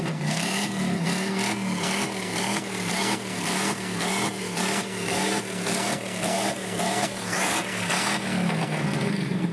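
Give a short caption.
Chevy 350 small-block V8 in a pickup held at full throttle on the rev limiter, the revs cutting out and picking up again in a rapid, repeated stutter.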